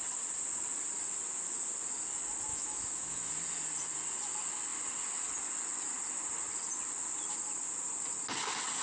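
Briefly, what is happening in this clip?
A steady, high-pitched insect chorus drones without a break.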